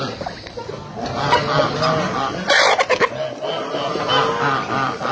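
A flock of chickens clucking and calling while they feed. A short burst of noise a little after two and a half seconds in is the loudest moment.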